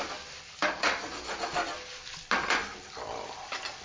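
Pasta being stirred and tossed in a skillet over high heat: scraping in the pan with several sharp knocks of pan and utensil, over a light sizzle of the sauce reducing.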